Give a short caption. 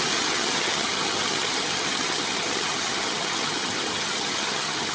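Steady rushing hiss of rainforest ambience.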